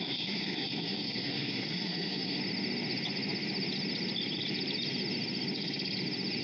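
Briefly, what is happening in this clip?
Outdoor animal chorus: a steady high-pitched drone throughout.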